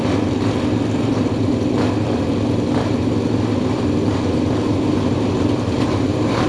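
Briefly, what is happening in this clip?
A pack of Honda NSF250R race bikes, Moto3-type single-cylinder four-strokes, running together loudly and being revved as they pull away.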